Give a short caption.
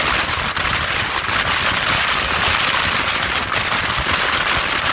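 Wind rushing over the microphone of a motorcycle-mounted camera at highway speed: a steady, loud hiss with constant crackling buffeting, covering the bike's engine and tyres.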